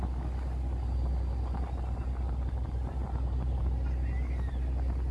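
A fishing boat's engine running steadily under way, a low drone with a rush of noise over it.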